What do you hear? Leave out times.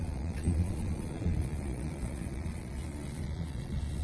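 Fog machine running, a steady hiss of fog with a low mechanical hum underneath.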